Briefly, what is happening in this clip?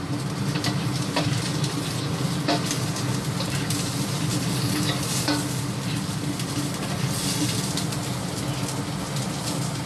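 Chopped bell peppers sizzling as they are stir-fried in a wok, with the spatula scraping through them and now and then clicking sharply against the pan, over a steady low hum.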